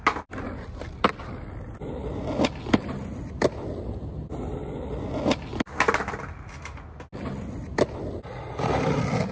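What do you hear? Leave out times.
Skateboard wheels rolling on concrete, with repeated sharp pops and clacks of the board as tricks are popped and landed.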